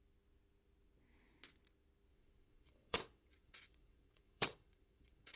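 Australian 50-cent coins (cupronickel) clinking against each other as a small stack is handled and slid apart in the fingers: about five sharp clinks, the loudest about three and four and a half seconds in, with faint rubbing between them.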